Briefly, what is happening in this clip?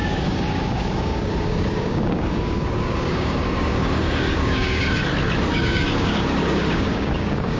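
Kart engine heard onboard, running steadily with its pitch slowly rising and easing off.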